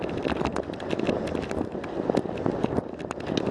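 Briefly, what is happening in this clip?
Bicycle riding along a paved trail, heard from a bike-mounted camera.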